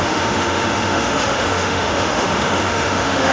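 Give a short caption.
Steady running noise of a fibre-wadding production line for bedding: motors and rollers turning as the white batting sheet is fed through.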